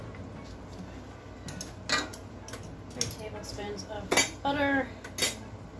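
Metal spoon clinking and tapping against a cooking pot and kitchen dishes while butter is spooned into the lemon pie filling: a few sharp clinks in the second half, one of them ringing briefly.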